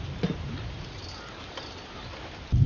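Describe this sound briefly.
Hand-wheel rotisserie spit turning a whole beef carcass over hot charcoal, with clicks and crackling from the turning spit and the coals.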